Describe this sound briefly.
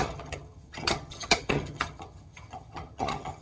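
Irregular metallic clicks and knocks as the ADD actuator is worked loose by hand and slid out of the front differential.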